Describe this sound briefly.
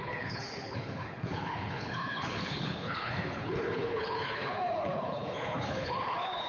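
Indoor volleyball rally in a large, echoing gym: repeated thumps of the ball being struck, voices of players and spectators calling out, and sneakers squeaking on the court floor.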